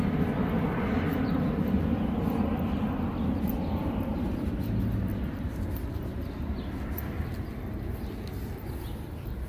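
A low, steady engine rumble that slowly fades away over several seconds.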